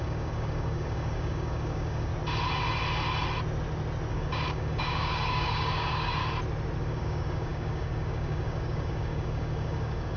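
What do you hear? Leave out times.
Semi-truck diesel engine droning steadily inside the cab at highway speed, with road noise.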